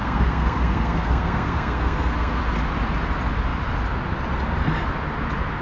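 Steady street traffic noise: cars running along a busy road with a low rumble of engines and tyres.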